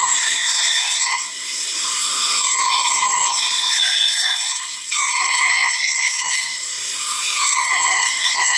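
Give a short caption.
Electric trim router running at high speed with a high whine, cutting into a wooden beam; in the first stretch its pitch repeatedly dips and recovers as the bit takes load.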